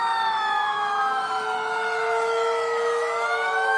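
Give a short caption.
Several fire engine sirens wailing at once, their pitches slowly rising and falling and crossing over one another.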